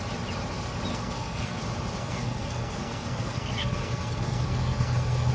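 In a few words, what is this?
turkey poults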